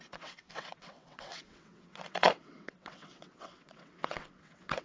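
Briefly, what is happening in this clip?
Plastic scoop digging and scraping through rocky soil and gravel.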